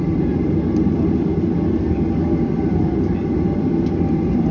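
Steady low rumble inside a jet airliner's cabin as it taxis, with the underwing engines at idle and the airframe rolling over the taxiway.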